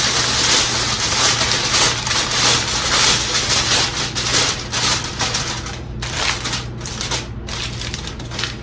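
Aluminium foil crinkling and crackling as it is pressed and crimped around the rim of a stainless steel pot. Dense, continuous crinkling for the first half, then sparser separate crackles.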